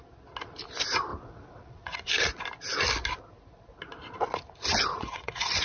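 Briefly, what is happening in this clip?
Pencil being turned in a small handheld plastic sharpener, the blade scraping off wood and graphite in a series of short strokes with brief pauses between them.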